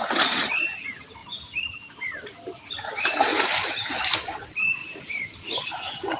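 Muddy pond water splashing and sloshing in bursts as people wade through it dragging a fishing net, with short bird chirps between the splashes.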